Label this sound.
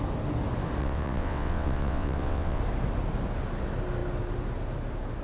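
ferry engine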